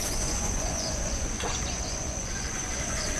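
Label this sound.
fishing rod cast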